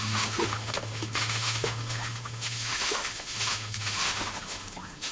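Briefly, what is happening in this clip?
Muddy ditch water splashing and sloshing as buckets are scooped through it and the water is thrown out, in repeated irregular splashes. A faint low hum runs underneath for most of the time.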